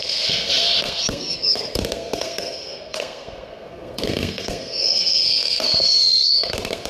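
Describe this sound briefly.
Aerial fireworks firing shot after shot: a steady run of sharp bangs from launches and bursts. Short whistles falling in pitch come several times, and there are spells of hissing crackle from the bursting stars.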